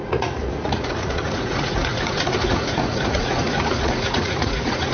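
Wire whisk beating a runny banana muffin mixture in a stainless steel bowl: a rapid, steady clatter of the wires clicking and scraping against the metal bowl.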